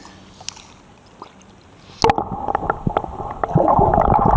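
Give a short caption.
Lake water heard through a camera plunged beneath the surface.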